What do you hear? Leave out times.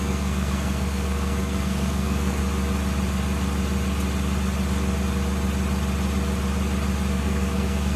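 Engine powering a Foley Belsaw M-14 circle sawmill running steadily at constant speed, the saw spinning without cutting.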